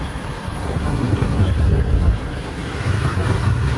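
Motorcycle on the move in city traffic: engine and wind noise building as the bike picks up speed, then dropping off suddenly a little over two seconds in.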